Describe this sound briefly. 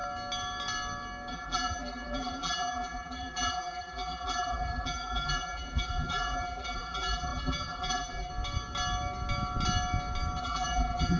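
Two church bells, cast by G. B. De Poli of Udine, swung by hand in the Friulian 'a slancio' style and ringing continuously. Their strikes overlap into a steady, many-toned ring.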